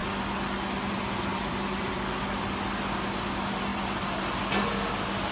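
Wire-mesh production machinery running with a steady loud noise and a constant low hum, with one sharp click near the end.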